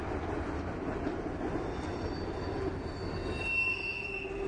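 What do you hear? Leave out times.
CSX diesel freight train passing.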